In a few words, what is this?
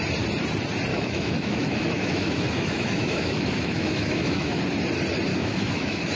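freight train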